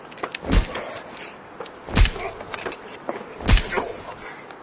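Heavy, thudding blows struck down on a body, three in all, about a second and a half apart, each loud and sudden with a short ring after it.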